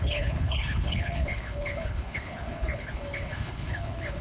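Songbirds calling: a string of short, falling high chirps about twice a second over a repeated lower whistled note, both growing a little fainter. A low rumble sits beneath them.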